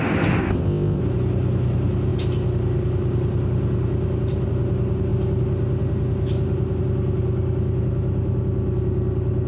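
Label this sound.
train engine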